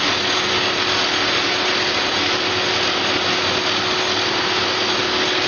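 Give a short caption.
Steady drone of construction-site machinery, with a constant unchanging whine held at one pitch over a dense rumble and hiss.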